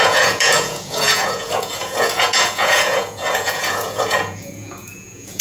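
Metal spoon scraping and rubbing across a frying pan in repeated strokes, spreading a spoonful of refined oil over the hot surface. The scraping stops about two-thirds of the way through, followed by a couple of light clicks.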